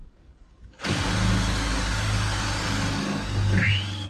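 Power drill with a 3/16-inch bit drilling a pilot hole through the car's body metal: one steady run of about three seconds, starting about a second in, with the whine rising just before it stops suddenly.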